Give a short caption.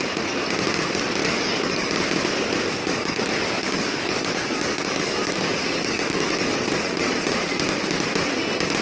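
Fireworks display.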